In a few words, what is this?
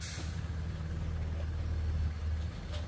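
cultivator engine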